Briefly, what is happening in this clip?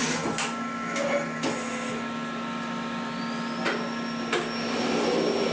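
Mori Seiki NL2500SY CNC lathe running: a loud steady hiss with high whines.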